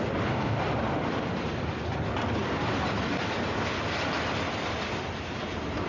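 E&F Miler steel roller coaster car running along its steel track, a steady rattling of wheels on the rails.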